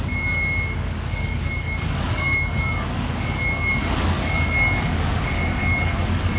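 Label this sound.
machinery hum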